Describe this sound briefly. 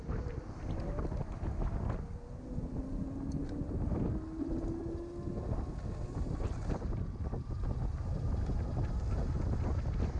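Heavy wind buffeting on the microphone of a handlebar-mounted action camera as an e-bike rides along a rough lane. Under it, the whine of the 250 W rear hub motor rises slowly in pitch several times, with knocks and rattles from the bike over bumps.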